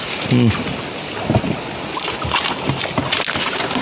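A few sharp clacks of river pebbles knocking together as a large baung catfish is handled and shifted on a gravel bank, with a brief low voice sound about half a second in.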